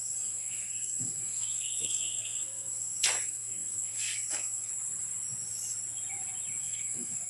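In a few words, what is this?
whiteboard marker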